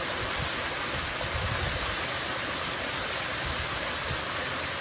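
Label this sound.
stream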